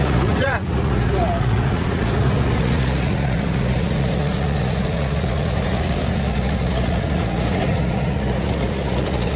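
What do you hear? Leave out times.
John Deere 5310 tractor's three-cylinder diesel running steadily under load near 1800 rpm while pulling a rotary superseeder through the soil, its speed dropping only slightly with the load.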